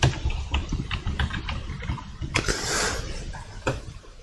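Computer keyboard typing: irregular, soft key clicks, with a brief hiss about two seconds in.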